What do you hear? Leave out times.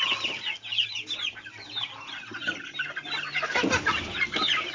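Chickens clucking and calling.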